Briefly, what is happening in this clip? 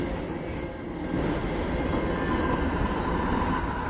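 Freight train of autorack cars rolling past, wheels and cars rumbling steadily with a sustained high wheel squeal.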